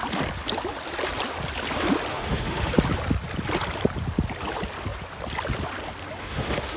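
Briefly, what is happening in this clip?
Small wind-driven waves lapping and splashing against a sandy shore.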